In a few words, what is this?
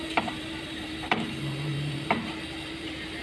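hammer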